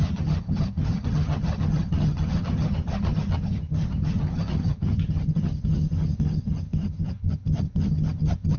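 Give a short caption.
Fingers scratching and rubbing fast and hard on a webcam and a Blue Yeti microphone. Close up, this makes a dense, muffled rumble of strokes.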